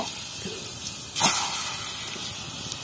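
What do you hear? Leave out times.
Slices of plantain (plátano macho) frying in hot oil in a clay cazuela.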